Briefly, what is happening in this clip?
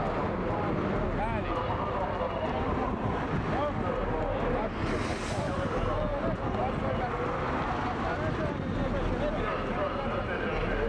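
Several men's voices talking over one another in an argument close to the microphone, with wind buffeting the microphone.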